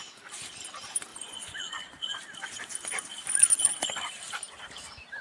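Bhotia dogs giving short, high squeaky whimpers again and again as they play, with rustling and knocks that are loudest a little past the middle.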